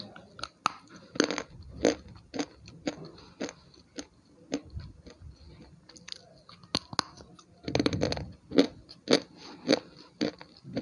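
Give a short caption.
A person biting off and chewing something hard and brittle, in sharp, irregular crunches.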